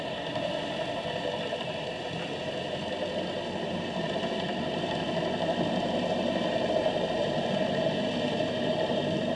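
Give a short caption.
Boat engine noise heard underwater.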